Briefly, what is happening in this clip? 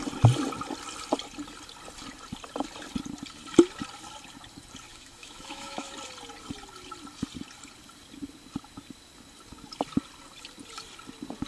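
Pool water heard underwater: muffled bubbling and sloshing as a child in arm floats paddles and kicks.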